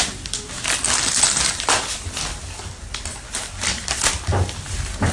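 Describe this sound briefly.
Irregular small clicks and clinks of hard objects knocking against each other and against a hard surface, scattered throughout.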